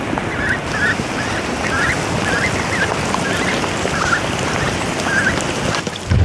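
Mallard hens giving a run of short, soft calls, about two a second, over a steady hiss of rain. Near the end the calls stop and a louder low rumbling noise of wind or water takes over.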